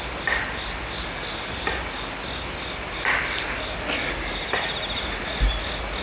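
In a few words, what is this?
insect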